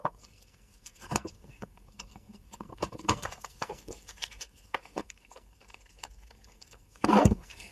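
A small plastic device housing handled on a workbench: scattered clicks, taps and rustles, with one louder short thump near the end.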